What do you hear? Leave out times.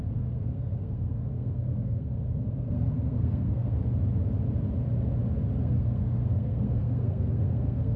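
Milking parlour machinery running with a steady low hum while cows are being milked.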